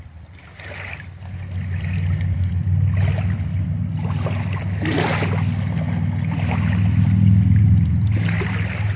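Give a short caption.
Small waves lapping at the lakeshore.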